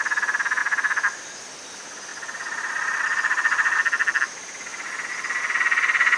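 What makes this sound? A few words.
animal calls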